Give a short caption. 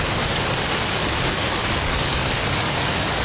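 Outdoor field ambience built in sections.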